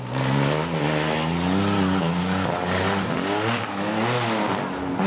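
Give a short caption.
Tough-truck engine revving hard on a dirt obstacle course, loud, its pitch rising and falling again and again as the throttle is worked, with occasional knocks.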